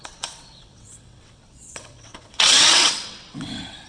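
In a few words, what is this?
impact driver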